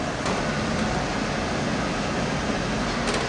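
Steady kitchen ventilation hum, with a single knock of a knife on a plastic cutting board a little under half a second in while pork belly is being sliced. A short rattle of clicks comes near the end.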